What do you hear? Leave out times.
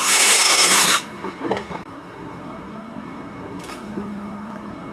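Cordless drill with a 3/16-inch bit running in four short bursts, drilling the four clip holes through an A-pillar gauge mount.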